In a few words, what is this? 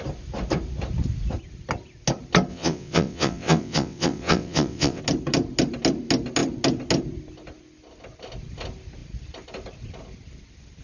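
hammer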